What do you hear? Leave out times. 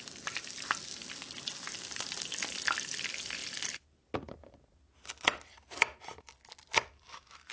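Breaded chicken fillet sizzling in hot oil in a frying pan, with small crackles.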